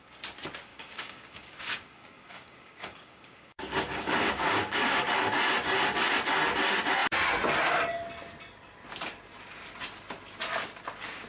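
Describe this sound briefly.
Handsaw cutting wooden strips with rapid back-and-forth strokes, in two bouts.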